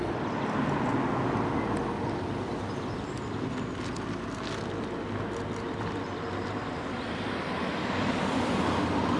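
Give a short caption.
Sports car engines as cars drive off one after another.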